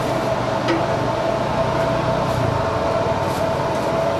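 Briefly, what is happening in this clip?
Steady machine whir of a noodle-stall kitchen, with a few light clinks of bowls and utensils.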